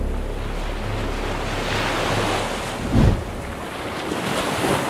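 Ocean surf washing, with wind noise, over a low steady hum that stops about two and a half seconds in. A dull low thump comes about three seconds in, and the sound starts to fade near the end.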